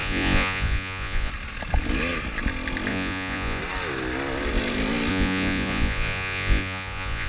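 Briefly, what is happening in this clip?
Enduro dirt bike engine revving up and falling back again and again as it is ridden hard over a rough sandy track, heard from a camera mounted on the bike.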